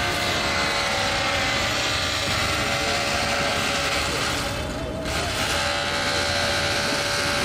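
A steady engine drone with a hum of several steady pitches over a noisy rush; it dips briefly about four and a half seconds in, then picks up again.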